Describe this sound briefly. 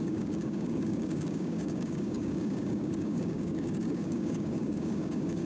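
Boeing 737-800's CFM56-7B jet engines at takeoff thrust, heard inside the cabin as a loud, steady, deep rushing noise through the takeoff roll and lift-off.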